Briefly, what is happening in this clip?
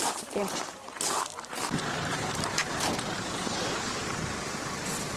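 A vehicle engine runs steadily with a low hum under a broad rushing noise.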